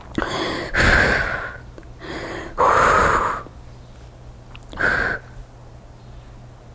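A woman breathing hard from exertion during an abdominal exercise: five loud, forceful breaths in quick succession, the loudest about three seconds in, the last about five seconds in.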